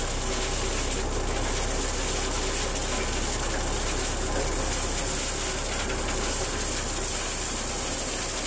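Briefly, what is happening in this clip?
Tractor-mounted Teagle Dyna Cut 400 flail hedge cutter running at full speed, its flails thrashing and mulching brambles, over the Zetor 5545 tractor's diesel engine.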